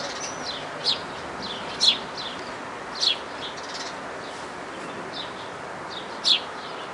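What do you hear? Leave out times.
Birds chirping outdoors.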